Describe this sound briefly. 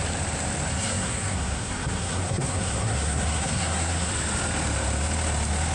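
Several cars drive slowly past on a wet road, their engines running steadily over tyre hiss.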